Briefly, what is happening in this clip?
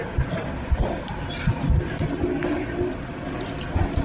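Hard plastic parts of a Panther tank assembly-puzzle model clicking and tapping as they are handled and pressed together by hand. The clicks are light and irregular.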